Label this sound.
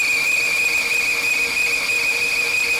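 metal lathe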